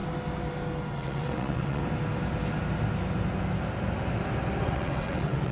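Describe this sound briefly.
VDL SB200 bus with Wrights Pulsar body heard from inside the saloon while under way.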